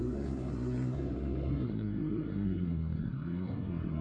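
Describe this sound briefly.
2006 Honda CRF250R four-stroke single-cylinder dirt bike engine revving up and down repeatedly as it is ridden hard around a motocross track, heard from a helmet camera.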